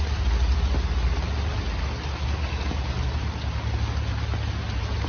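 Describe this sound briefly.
Light rain pattering on a tent canopy over a steady low rumble.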